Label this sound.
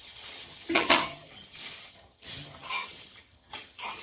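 hand tool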